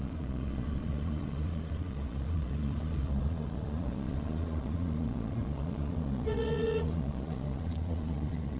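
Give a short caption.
Slow road traffic: a steady low rumble of car and bus engines crawling through a waterlogged road.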